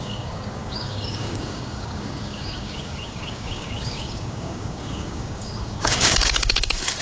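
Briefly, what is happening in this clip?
Hand-forged steel chisel struck rapidly with a hammer, its point chipping into rock.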